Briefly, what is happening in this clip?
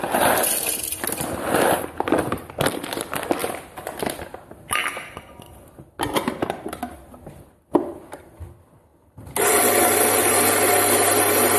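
Kitchen handling noises, irregular clatter and rustling.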